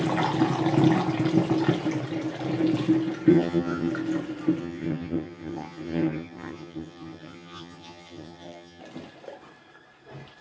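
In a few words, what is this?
liquid pouring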